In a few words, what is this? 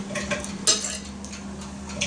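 knife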